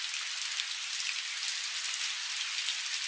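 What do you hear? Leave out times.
Chopped onions and curry leaves sizzling in hot oil in a frying pan: a steady hiss with scattered small crackles and pops.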